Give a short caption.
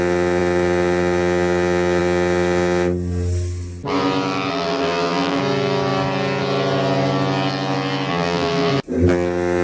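Long, deep ship's whistle blasts from the SS Norway, the former SS France, each a steady chord with many overtones.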